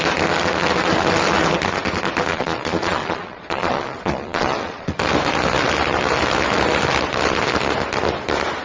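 Firecrackers exploding on the ground in a rapid, dense crackle of bangs, thinning to a few separate bangs about three and a half seconds in, then crackling hard again before dying away near the end.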